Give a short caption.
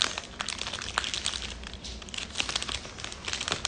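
A clear plastic bread bag crinkling and crackling irregularly as fingers twist and handle its gathered neck.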